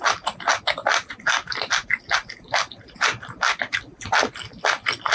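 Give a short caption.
Close-miked chewing of spicy sauced seafood and mushrooms.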